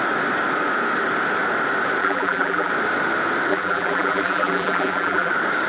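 Steady, loud machinery din of a steel mill hall, with a continuous high-pitched hum running through it.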